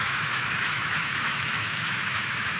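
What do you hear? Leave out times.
Audience applauding.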